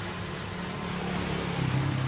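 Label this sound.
welding torch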